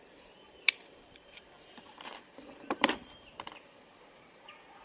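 Hard plastic clicks and knocks as the case of a motorcycle alarm remote is fitted back together: one sharp click, then a cluster of clicks and knocks about halfway through, and one more click shortly after.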